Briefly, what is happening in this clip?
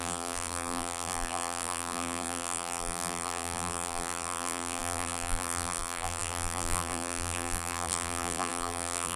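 Shallow water trickling steadily down a flat stone channel and spilling into a still pool.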